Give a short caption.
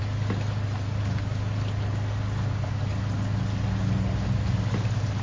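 Steady rain falling on a street over a low steady hum.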